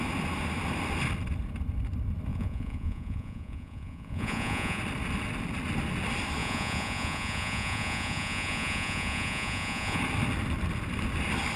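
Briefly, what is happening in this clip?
Wind rushing over a small action camera's microphone while descending under an open parachute canopy.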